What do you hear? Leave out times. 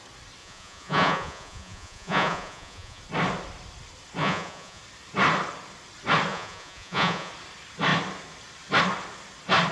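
Steam locomotive exhaust chuffing from a B&O S-1 2-10-2 helper engine getting under way.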